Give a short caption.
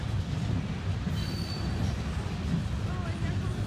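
Freight cars of a long mixed train (covered hoppers and tank cars) rolling past: a steady low rumble of steel wheels on rail.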